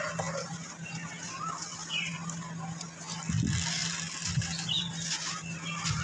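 Dry red dirt crumbling as gloved hands squeeze and break clumps over a metal basin, with two dull thumps, one a little past halfway and one near the end. Birds call in the background.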